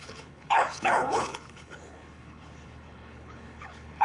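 A dog barking: two barks close together about a second in, and another sharp bark near the end.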